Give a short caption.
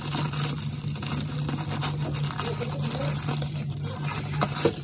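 Unboxing handling sounds: sharp taps and clicks of hands on plastic and cardboard packaging.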